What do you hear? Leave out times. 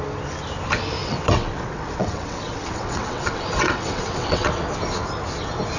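A steel saw blade being fitted into its wooden handle by hand: a handful of separate sharp clicks and knocks of metal against wood.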